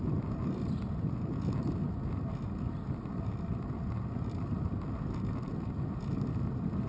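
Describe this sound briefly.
Wind buffeting and road rumble from a bicycle riding along a street, picked up by a handlebar-mounted GoPro Hero 2.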